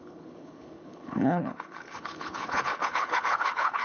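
Kitchen knife cutting raw chicken wings apart at the joint on a wooden cutting board, giving a rapid, scratchy sound in the second half. A short hummed vocal sound comes about one and a half seconds in.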